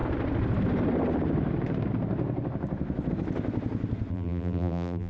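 RAF Chinook HC2/3 tandem-rotor helicopter passing low overhead, its rotor blades beating in a fast, steady rhythm over the engines' drone. Loudest about a second in, then easing a little near the end.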